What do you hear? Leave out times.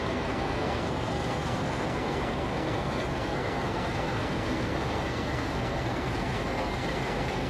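WDM3D diesel-electric locomotive's ALCO-type 16-cylinder diesel engine running loud and steady as it pulls out and passes close by.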